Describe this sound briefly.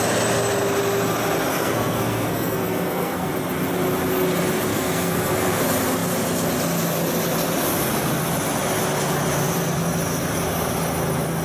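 Diesel engines of heavy trucks running as the trucks drive past one after another, a continuous drone whose pitch shifts slowly.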